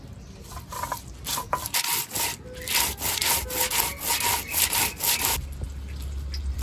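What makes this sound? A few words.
frying food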